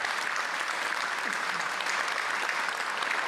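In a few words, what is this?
audience applause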